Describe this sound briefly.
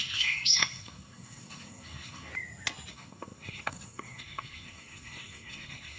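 A bird calling outdoors.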